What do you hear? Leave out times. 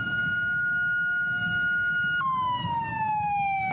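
A siren wails.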